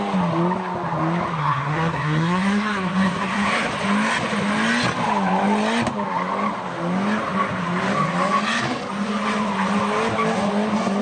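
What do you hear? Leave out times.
Cars drifting in tyre smoke: engines revving up and down in waves while the tyres squeal.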